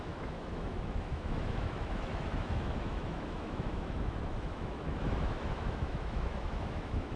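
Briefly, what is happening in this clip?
Gulf of Mexico surf breaking and washing up a sandy beach in steady, gently surging waves. Wind buffets the microphone, adding a low rumble underneath.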